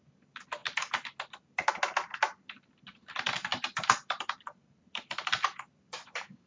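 Typing on a computer keyboard: about five short bursts of rapid keystrokes separated by brief pauses.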